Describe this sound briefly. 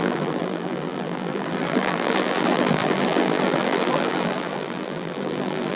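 Small waves washing up over the sand at the water's edge and drawing back.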